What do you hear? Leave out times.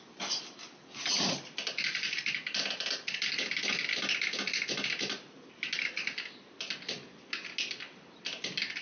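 Typing on a Gamakay LK67 mechanical keyboard with Gateron yellow switches: runs of rapid key clacks broken by short pauses.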